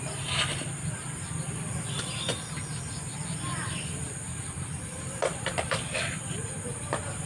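A steel spoon clinks and scrapes against a steel bowl as cooked rice is served, with a few sharp clicks in quick succession about two-thirds of the way in and one more near the end. Under them is a quiet outdoor background with a steady low hum and a high hiss.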